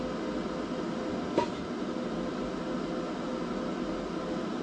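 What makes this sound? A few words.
fan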